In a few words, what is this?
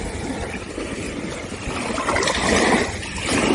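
ocean waves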